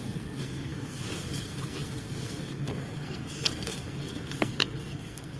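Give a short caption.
Steady low hum of an idling car, with scattered small clicks and crackles on top.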